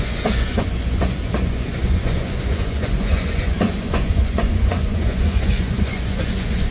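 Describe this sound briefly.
Freight train tank cars rolling past, steel wheels clacking over the rails with a steady low rumble and frequent sharp clicks.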